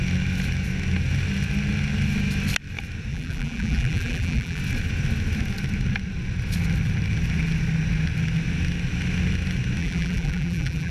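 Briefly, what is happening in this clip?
Snowmobile engine running at speed along a snow trail.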